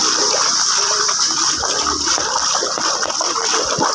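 Floodwater rushing steadily across a road, with scattered splashes from people wading in it and faint voices in the background.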